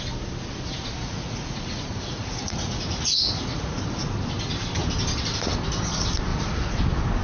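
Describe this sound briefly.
A few short, high bird chirps.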